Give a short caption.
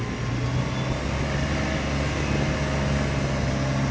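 Kramer Allrad 1245 telehandler's diesel engine running while it works its bucket, with a thin steady whine over the engine note.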